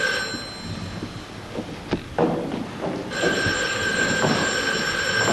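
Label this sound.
telephone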